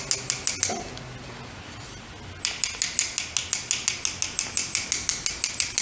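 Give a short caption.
One paintbrush tapped rapidly against another to flick watercolour drops onto paper.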